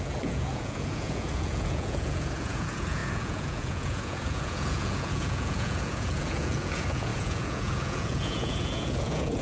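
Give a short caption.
Diesel engine of heavy earthmoving machinery running steadily with a low rumble, and a few short knocks.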